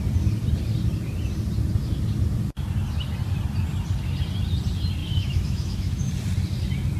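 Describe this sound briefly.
Outdoor ambience.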